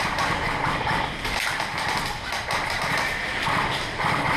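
Airsoft gunfire in close quarters: a fast, irregular clatter of sharp clicks and pops.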